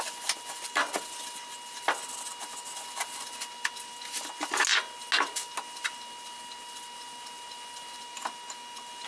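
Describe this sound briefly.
Scattered clicks and knocks as a wooden plane body and bottles are handled and set down on a workbench.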